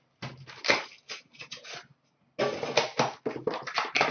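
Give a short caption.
Cardboard box and card-pack wrappers being handled and torn open: a run of short crinkling rustles.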